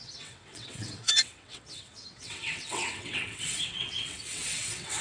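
A small bird chirping: one sharp, short high chirp about a second in, then fainter scattered chirps and rustle through the second half.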